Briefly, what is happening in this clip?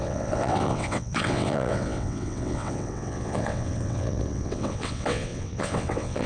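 Skateboard wheels rolling on concrete, broken repeatedly by sharp wooden clacks of boards popping and landing.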